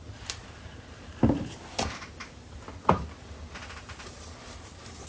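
Groceries handled on a kitchen counter: a few short, light knocks as an almond-milk bottle and a can of coconut milk are set down and picked up. The loudest knock comes a little before one and a half seconds in, and there is a faint rustle near the end.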